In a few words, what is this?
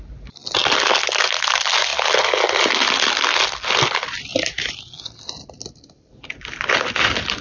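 snack food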